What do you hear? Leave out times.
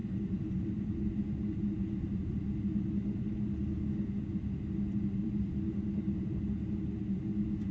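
Airliner cabin noise while taxiing: a steady low rumble with an even drone from the jet engines at taxi power, heard from inside the cabin.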